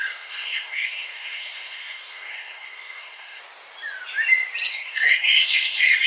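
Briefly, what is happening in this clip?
Birds chirping in three busy bouts of many short, overlapping calls, with quieter pauses between them.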